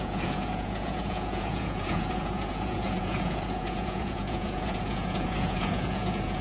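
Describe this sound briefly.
Tractor diesel engine running steadily under load, driving a tractor-mounted reaper whose mechanical clatter mixes with the engine as it cuts through standing wheat.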